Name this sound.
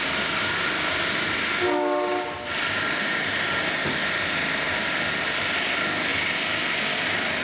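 air tool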